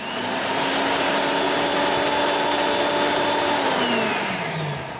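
Electric food processor running, whipping liquid ingredients (eggs, milk, oil) in its bowl: the motor spins up at once and runs with a steady whine, then is switched off about four seconds in and winds down with a falling pitch.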